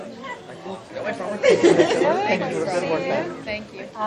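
Indistinct chatter of several people talking over one another in a large room, swelling louder about halfway through.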